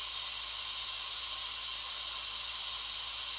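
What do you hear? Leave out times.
Compressed oxygen escaping from a cylinder valve: a steady, high-pitched hiss with a thin whistle in it, unchanging throughout.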